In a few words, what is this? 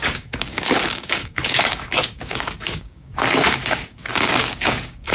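slime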